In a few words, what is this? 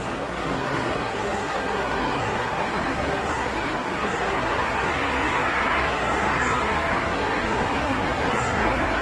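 ambience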